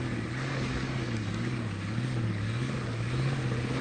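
Off-road vehicle's engine running at steady low revs, its pitch wavering slightly up and down.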